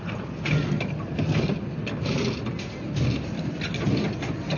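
Children's car carousel turning, its mechanism giving a steady low rumble with irregular rattling and clicking.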